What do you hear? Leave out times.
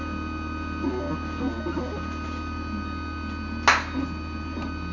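SKYJET V24 cutting plotter running as its blade carriage cuts a 200-micron plastic sheet: uneven short motor movements over a steady hum and a thin high whine.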